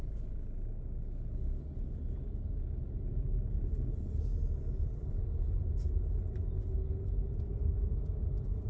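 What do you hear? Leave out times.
Steady low rumble of a car's engine and tyres heard from inside the cabin while driving, with a few brief faint knocks.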